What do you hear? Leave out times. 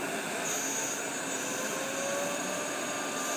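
JWEI RC-series computerised flatbed cutting machine running as it cuts 1.5 mm PVC board: a loud, steady whine and rush from its motors and cutting head.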